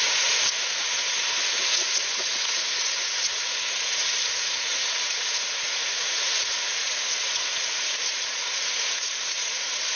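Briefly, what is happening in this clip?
Food sizzling as it fries in a pan, a steady hiss.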